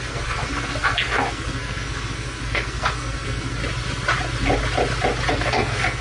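Loose spätzle dough being stirred in a bowl: irregular wet squelches and short clicks of the utensil against the bowl, over a steady low hum.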